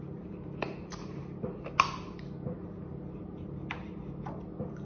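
Scattered small clicks and mouth sounds, the sharpest about two seconds in, as someone handles and sips from a small juice bottle, over a steady low hum.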